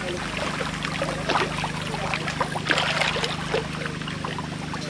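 Dense mass of catfish thrashing and splashing in shallow muddy water, many irregular wet slaps and splashes with a couple of bigger ones, over a steady low motor hum.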